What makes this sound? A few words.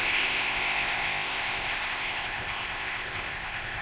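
frying paste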